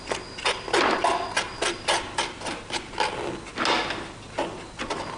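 A plastic spoon knocking and scraping against a plastic cup and strainer while wet silver chloride is scraped out into the filter. It makes a run of light clicks, about three a second, with short scrapes between.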